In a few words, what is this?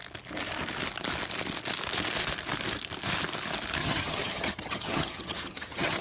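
plastic wrap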